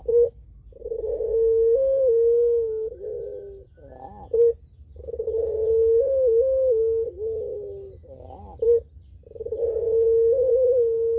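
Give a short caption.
Puter pelung, a long-voiced ringneck dove, cooing over and over.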